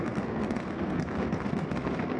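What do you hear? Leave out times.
Fireworks display going off in a dense, continuous barrage of bangs and crackling, with no break.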